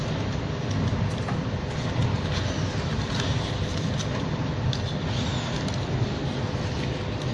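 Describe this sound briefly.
Steady machine rumble and hum, with a few faint clicks of metal parts being handled.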